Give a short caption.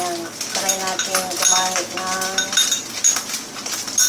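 A metal spoon clinking against a small ceramic bowl and the pan rim as seasoning is tipped into frying rice.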